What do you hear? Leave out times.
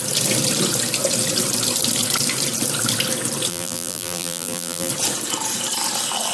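Japanese rice being washed by hand in a stainless steel bowl: wet grains rubbed and scrunched.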